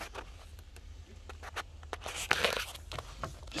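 Rustling and scraping of clothing and the camera brushing against cloth car-seat upholstery while reaching into a junked car's back seat, with a few small clicks and a louder scrape a little past halfway.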